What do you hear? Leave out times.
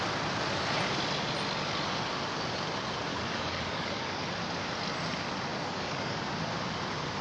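Road traffic: a steady rush of passing vehicles that swells as they go by.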